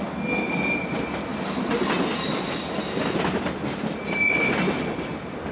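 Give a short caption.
Passenger train rolling through the station's tracks.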